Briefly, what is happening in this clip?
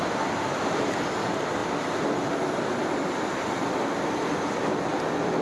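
Okra deep-frying in a large kadai of hot oil.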